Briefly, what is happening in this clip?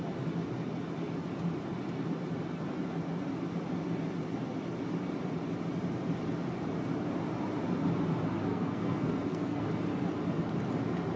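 Steady road noise inside a moving car's cabin at motorway speed.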